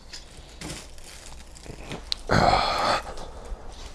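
Rustling and small clicks of handling, with a louder rustle lasting about half a second a little past the middle.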